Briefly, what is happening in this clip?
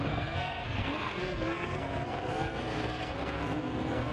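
A pack of speedway saloon cars racing on a dirt oval, several engines revving up and down together as they go through the bend, loud and continuous.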